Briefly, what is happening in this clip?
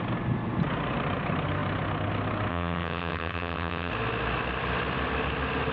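Diesel engines of farm tractors and a heavy truck running steadily, broken by several abrupt cuts.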